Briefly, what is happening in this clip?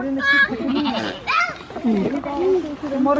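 Goats bleating among children's and adults' voices.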